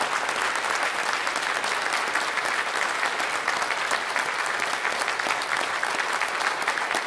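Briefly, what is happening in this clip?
Audience applauding.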